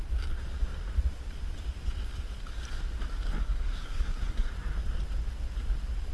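Low rumble of wind buffeting the microphone, with a few faint clicks from handling the fish and the ice rod's reel.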